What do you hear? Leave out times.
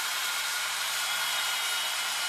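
Table saw running with its blade cutting into a thick paper phonebook, a steady whine over noisy grinding.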